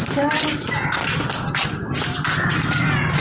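Footsteps of several people walking on a brick-paved lane, sandals and shoes clicking irregularly, with faint voices in the background.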